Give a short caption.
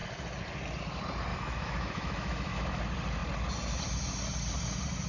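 CSX freight train rolling past, a steady heavy low rumble of locomotives and hopper cars on the rails.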